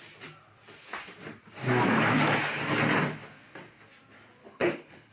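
Kitchen cabinet hardware being worked: a sliding run of about a second and a half, with a click just after the start and two sharp clicks near the end.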